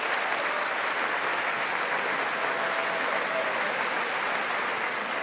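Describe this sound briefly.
Sustained applause from a large standing crowd, an even, steady clapping that fills a big hall.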